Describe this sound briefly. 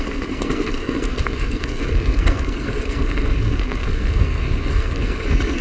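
Mountain bike rolling down a rocky dirt trail: a steady low rumble and rattle of tyres and frame over gravel and stones, with a few sharp knocks as the bike hits rocks.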